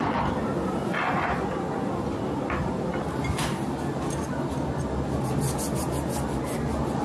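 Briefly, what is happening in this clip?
A series of light knocks and clicks from food packaging handled on a table: a round cardboard box of triangle cheese wedges set down and a plastic food container's lid lifted.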